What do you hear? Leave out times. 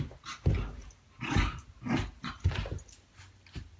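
Two dogs meeting up close.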